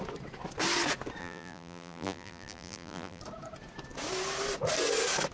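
A cordless drill run in short bursts against the end of a log: once briefly about half a second in, and for about a second and a half near the end. Birds cooing between and after.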